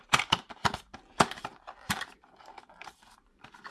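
Paperboard retail box being opened by hand, its end flap pulled and bent, giving a series of sharp crackles and snaps of card, most of them in the first two seconds.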